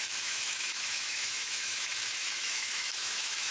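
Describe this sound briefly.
Thin slices of chicken döner, laid into the pan still partly frozen, sizzling steadily in shallow oil in a frying pan.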